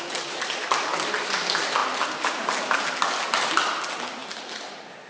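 A small audience applauding, with a few sharper claps standing out. The clapping dies away over the last second or so.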